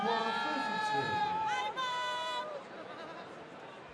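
Arena crowd singing, with one voice standing out, holding two long notes that each fall away at the end, then a low crowd murmur.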